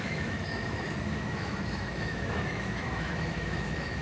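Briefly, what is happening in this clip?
Jet aircraft noise on the airport apron, heard through the terminal window glass.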